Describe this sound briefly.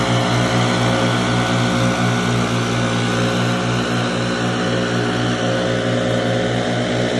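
Backpack leaf blower engine running at high throttle, blowing air.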